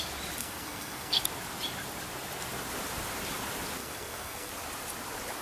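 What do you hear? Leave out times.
Steady outdoor background hiss.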